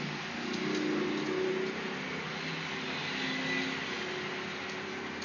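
Road traffic passing: a motor vehicle's engine hum swells about a second in and fades after about four seconds. Faint, light scrapes of a small knife stripping the ridges from a ridge gourd sound under it.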